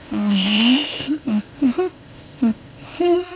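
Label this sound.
whipped cream can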